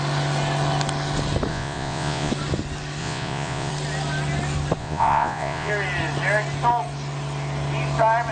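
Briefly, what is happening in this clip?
Cockshutt 40 tractor's six-cylinder engine running steadily under load while pulling a weight-transfer sled, growing louder as it comes closer.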